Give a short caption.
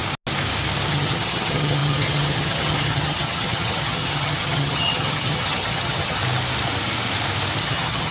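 Steady sizzle of vegetables frying in oil in a large pan, with a few light knocks as potato slices are laid into the pan.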